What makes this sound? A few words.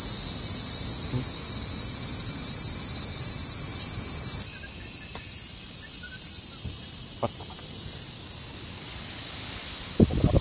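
insects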